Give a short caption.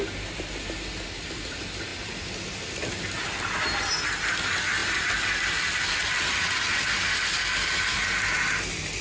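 Hobbytrain model steam locomotive and coaches running on plastic viaduct track: the small electric motor whines and the wheels click fast over the rails.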